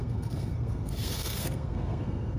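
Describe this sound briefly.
A wooden peel scraping and rustling on parchment paper as a baked sourdough loaf is slid out of the oven.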